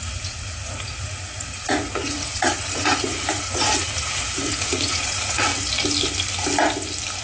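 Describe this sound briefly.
Sliced onions frying in hot mustard oil in a pan: a steady sizzle with fine crackling.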